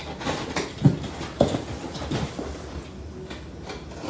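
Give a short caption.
Box cutter slicing the packing tape on a cardboard box.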